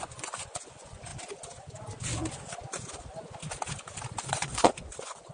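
Irregular scraping and tapping as a hand tool packs and tamps damp cement-and-sand mortar around a plastic bucket in a plastic basin, with one sharper knock near the end.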